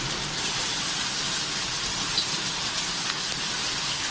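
Pea-size hail and heavy rain falling on wet pavement: a steady, dense hiss of many small impacts.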